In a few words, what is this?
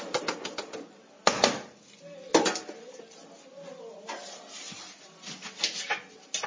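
grater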